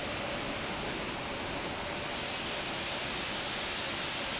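Coal pouring out of the open bottom-discharge doors of a BOBR hopper wagon into the track hopper: a loud, steady rushing noise that grows a little brighter about two seconds in.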